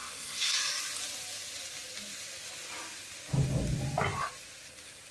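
Jaggery being scraped off a spoon onto grated coconut in a metal kadai: a soft hiss under half a second in, then a dull low thump about three seconds in.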